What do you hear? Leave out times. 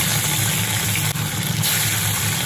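Pieces of fish frying in hot oil in a steel wok on a gas stove.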